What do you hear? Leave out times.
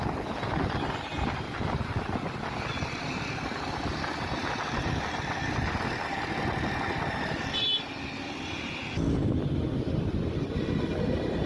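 Riding on a motorcycle through city traffic: steady engine and wind noise, with vehicle horns honking several times.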